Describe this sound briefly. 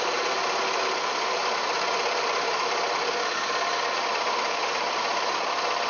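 Axminster Workshop AW405FS scroll saw running steadily, its blade cutting a curved bird-head shape through a block of 17 mm tulipwood.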